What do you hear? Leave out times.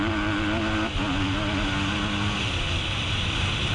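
Kawasaki KX250F four-stroke single-cylinder motocross engine heard up close, revving hard and repeatedly climbing and dropping in pitch as the rider works the throttle and shifts gears through the track's straights and corners.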